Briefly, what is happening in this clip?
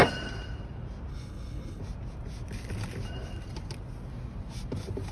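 Freshly ground cornmeal poured from a metal bucket into a plastic box: a faint, soft scratchy hiss over a low steady rumble.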